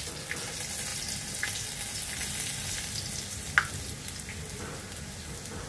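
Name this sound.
frying garlic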